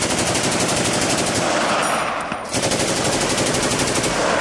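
M240 7.62 mm machine gun firing two long bursts of fully automatic fire, each about a second and a half long, with a short pause between them. The shots come in a fast, even rattle.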